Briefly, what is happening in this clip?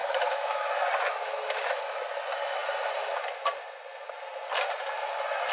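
JCB 3DX backhoe loader's diesel engine running while the backhoe arm digs and lifts a bucket of soil. About half a dozen sharp clanks come from the arm and bucket.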